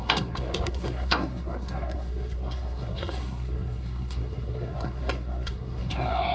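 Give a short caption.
Steady low drone of a sport-fishing party boat's engine, with indistinct voices of anglers and scattered sharp clicks and knocks.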